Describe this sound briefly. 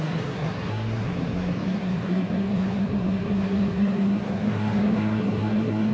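An engine running steadily at a low pitch, its note creeping slowly upward and growing a little louder.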